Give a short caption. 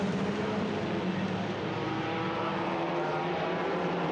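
A pack of 1990s Super Touring race cars with 2-litre engines running hard at full racing revs. Several engine notes overlap.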